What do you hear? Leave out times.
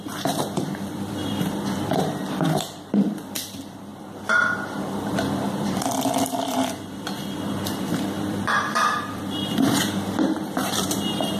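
Steel spoon stirring thick dosa batter of ground urad dal and rice in a stainless-steel bowl, clinking and knocking irregularly against the bowl's side.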